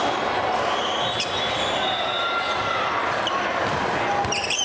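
Indoor volleyball in a large gym: a steady din of voices from the hall, with sneakers squeaking on the hardwood floor and a few knocks of a ball being played. A short, sharper burst of sound comes near the end.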